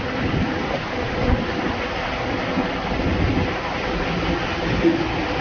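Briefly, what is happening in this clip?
Wind buffeting the microphone of a camera held on a moving vehicle, over the steady road and engine noise of the vehicle driving along, with a faint steady hum.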